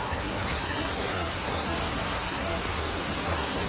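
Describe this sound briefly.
Indoor surf simulator's sheet wave: a thin layer of pumped water rushing steadily up and over the ramp, a constant rush of water noise.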